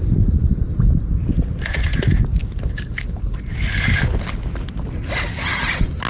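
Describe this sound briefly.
A spinning rod and reel being handled.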